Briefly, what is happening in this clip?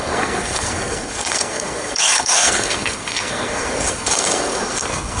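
Irega IRG23 battery bypass pruning shears cutting bay laurel branches.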